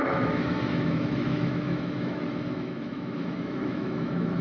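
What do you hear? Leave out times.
Soundtrack of an installation video played over a video call.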